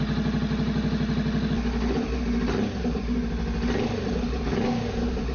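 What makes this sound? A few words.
motorcycle engine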